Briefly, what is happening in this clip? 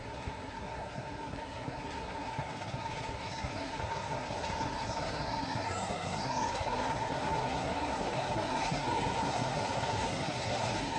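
BR Class 26 diesel locomotive with its Sulzer engine, hauling coaches along a station platform.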